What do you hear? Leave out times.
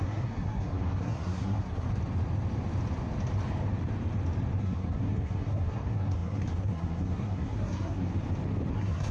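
Cabin noise inside a NefAZ city bus cruising along a highway: a steady low engine drone with road and tyre noise. A faint steady hum sits above the drone, and there are a few faint clicks or rattles.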